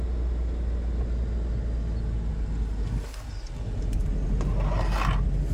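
Cabin noise of a moving car: a steady low engine and road rumble. It dips briefly a little past three seconds, and a short hissing rush comes about five seconds in.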